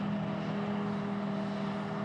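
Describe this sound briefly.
Diesel engines of a Claas Jaguar 870 forage harvester and the tractor running alongside it, working steadily while the harvester picks up and chops grass for silage.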